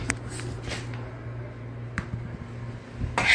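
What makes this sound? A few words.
racket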